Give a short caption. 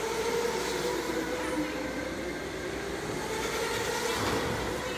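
Electric go-karts whining as they drive past on an indoor track.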